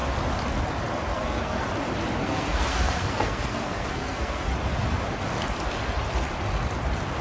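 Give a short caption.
Wind buffeting the microphone in uneven gusts over a steady rush of sea and waves.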